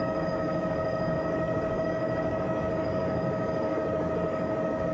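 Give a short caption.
Bell 206 JetRanger helicopter heard from inside the cabin during takeoff: the Allison 250 turboshaft's steady whine, several high tones held constant over the rumble of engine and rotor.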